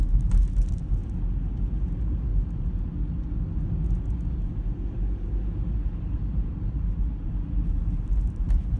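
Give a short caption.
Steady low rumble of road and engine noise inside a moving car's cabin.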